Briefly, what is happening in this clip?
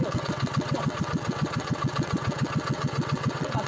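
Honda GX-series single-cylinder four-stroke engine running steadily on its own, with an even, rapid firing beat.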